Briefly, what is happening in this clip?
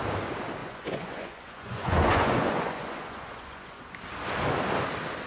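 Small waves breaking and washing up a sandy beach.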